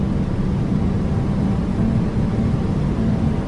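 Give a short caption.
Rocket launch roar.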